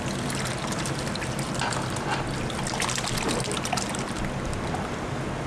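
Thick, chunky tomato sauce poured from a pan onto roast beef in a stainless steel tray, landing in many small wet splats and plops that come thickest from about one and a half to three and a half seconds in. A steady low hum runs underneath.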